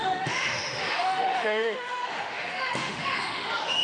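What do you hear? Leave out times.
Indoor volleyball rally on a hardwood gym court: the ball is hit repeatedly, sneakers squeak in short high tones, and voices call out, all echoing in the large hall.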